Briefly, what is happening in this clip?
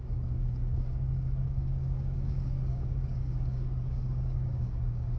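Inside the cab of a moving pickup truck: a steady low drone of engine and road rumble.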